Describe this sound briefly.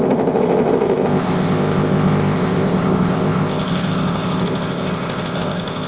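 Metal lathe turning a metal bar, a steady machine hum and whine from the spinning chuck and drive with the cutting tool on the work.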